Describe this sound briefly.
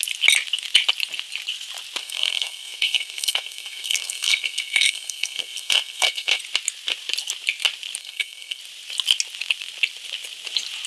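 Close-miked eating: bites and chewing of a chocolate-coated dessert with flaked almonds, a dense run of sharp crackles and clicks as the shell breaks and is chewed.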